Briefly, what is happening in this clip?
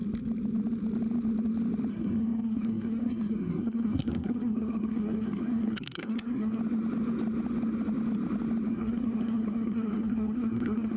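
Wind and road rumble on the microphone of a camera riding on a bicycle along a paved path.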